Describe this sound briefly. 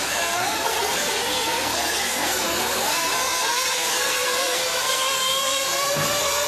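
Several 1/8-scale nitro off-road RC buggy engines buzzing and revving at once, their high pitches constantly rising and falling as the cars accelerate and brake around the track.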